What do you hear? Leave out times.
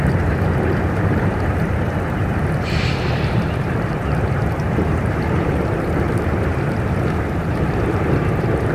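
Freight train of tank cars rolling across a steel truss bridge: a steady low rumble.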